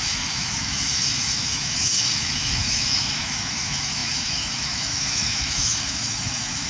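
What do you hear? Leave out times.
Steam locomotive C61 2 working slowly under steam: a steady hiss of steam with irregular, unhurried exhaust chuffs, a low rumble, and a few sharper knocks from the running gear.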